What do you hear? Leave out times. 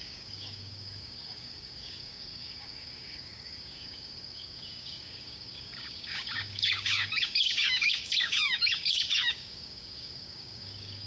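Two bursts of rapid, chattering bird calls.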